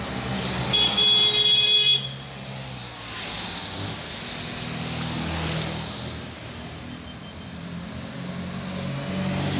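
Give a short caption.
Classic Fiat 500s driving past one after another, their air-cooled two-cylinder engines swelling and fading as each goes by. Over them come horn toots.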